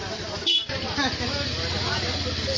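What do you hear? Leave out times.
A steady, low engine hum runs under faint background voices.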